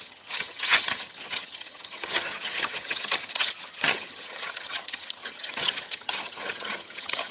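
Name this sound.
palm leaves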